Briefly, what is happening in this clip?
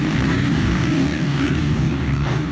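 Several motocross bikes' engines revving hard together as a pack races by, their pitches rising and falling as the riders work the throttle.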